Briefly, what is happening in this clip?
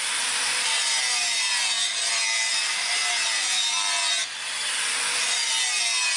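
Handheld angle grinder with an abrasive disc grinding a steel sword blade.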